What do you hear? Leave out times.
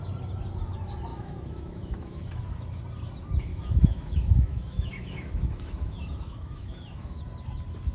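Outdoor ambience with birds calling.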